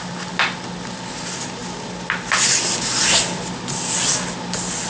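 Paper being rubbed and smoothed flat by hand against a wooden tabletop to press a fold crease: soft swishing strokes, strongest from about halfway through, with a few short ticks.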